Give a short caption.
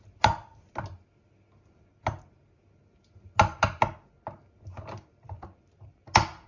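Sharp metal clacks and knocks from a KitchenAid flex edge beater being jiggled and pushed on the stand mixer's beater shaft and pin. The beater is stuck and will not come off. About twenty knocks come at irregular intervals, some in quick runs of three or four.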